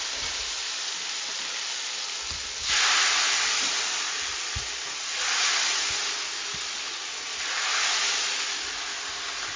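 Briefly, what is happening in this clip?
Hot ghee tadka of cumin and whole red chillies sizzling and hissing loudly as it is poured from a frying pan into a pot of kadhi.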